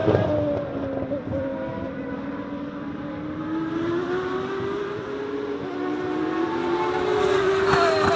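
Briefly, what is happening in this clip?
1992 Formula 1 cars with 3.5-litre naturally aspirated engines pass one after another at high revs. Each engine note climbs as a car approaches and drops away as it goes by. There are three main passes.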